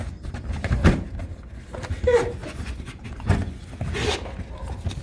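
Two Staffordshire bull terriers snuffling and licking at the holes of a door panel. Their muzzles and paws make repeated knocks against it, with a few brief pitched sounds between them.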